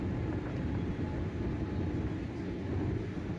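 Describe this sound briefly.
Cabin noise inside a Boeing 787-8 airliner landing: a steady rumble of engines and airflow with a faint steady whine.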